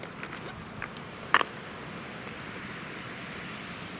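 Beach pebbles clacking together a few times as stones are handled and picked up from the shingle, the loudest click about one and a half seconds in, over a faint steady hiss.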